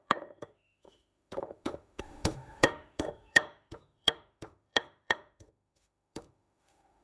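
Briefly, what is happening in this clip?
Stone pestle pounding grated young coconut with a roasted chili and spice paste on a stone mortar (ulekan and cobek), crushing the coconut into the seasoning.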